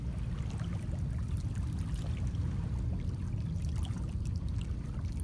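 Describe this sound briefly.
Small lake waves lapping and trickling against shoreline rocks, with scattered faint splashes, over a steady low rumble of wind on the microphone.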